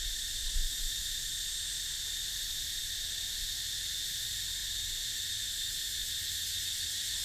Angkor Thom, Preah Palilay
Crickets around the temple.